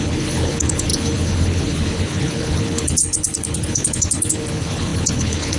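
Baby monkey feeding from a bottle: a quick run of short, high squeaky clicks about three seconds in, with a few single ones before and after, over a low steady hum.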